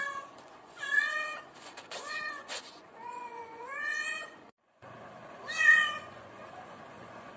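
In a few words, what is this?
cat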